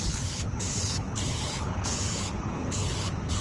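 Aerosol spray-paint can hissing in a run of short bursts with brief pauses between them, over a steady low rumble.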